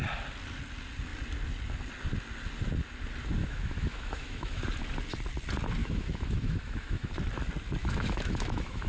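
Mountain bike descending dirt singletrack at speed: wind buffeting the microphone over the rumble of knobby tyres on packed dirt, with frequent rattling clicks and knocks from the bike over bumps.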